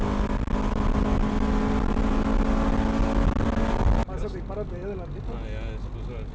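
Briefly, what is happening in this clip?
Honda B18C GSR 1.8-litre DOHC VTEC four-cylinder in a Civic EG under full throttle, heard from inside the cabin.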